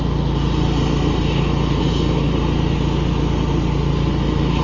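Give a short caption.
Drain jetter's engine and pump running steadily at a constant pitch while the jetter hose is fed into the drain.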